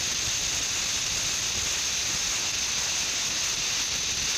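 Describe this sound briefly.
Loud, steady rush of wind over the microphone of a camera mounted on a moving motorcycle, a hiss that stays even throughout.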